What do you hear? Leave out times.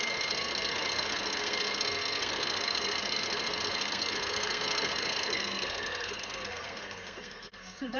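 KitchenAid ProLine stand mixer running with its wire whip beating egg whites into meringue foam: a steady whir with a thin motor whine.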